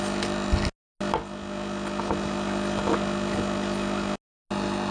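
Steady electrical hum of room tone with a few faint knocks of plastic Littlest Pet Shop figurines being handled and set down on a tabletop. The sound drops out twice for a moment.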